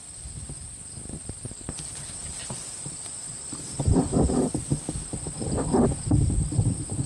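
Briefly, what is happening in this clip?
German Shepherd puppies playing and scuffling on grass.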